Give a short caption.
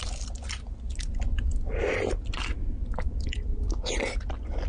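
Close-miked crackling of brown boiled-egg shells being cracked and peeled by hand, mixed with biting and crunchy chewing, in many short sharp clicks and crackles.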